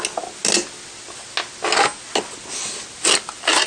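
Irregular clicks, taps and light knocks of the cast metal tachometer housing and base plate of a Ford 5000 tractor's instrument cluster being handled and lifted apart, about seven sharp sounds in all, some with a short metallic ring.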